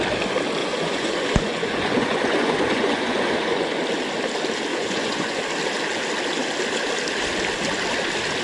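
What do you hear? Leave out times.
Creek water flowing with a steady rushing, with a few faint ticks on top.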